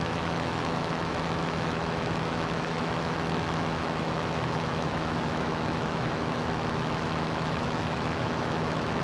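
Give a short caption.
CGS Hawk ultralight's engine and propeller droning at a steady cruise setting in flight, an even engine hum with a rushing of air over it.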